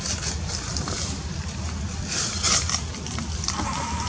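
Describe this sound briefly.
Macaques moving through tree branches: short bursts of rustling and crackling over a steady low rumble.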